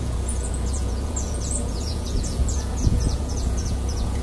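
Small birds chirping in quick, high, falling notes, over a steady low rumble, with one dull bump about three seconds in.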